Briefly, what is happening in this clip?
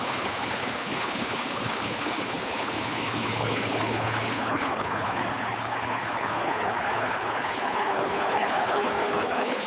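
Street traffic with an electric trolleybus coming up the road and passing.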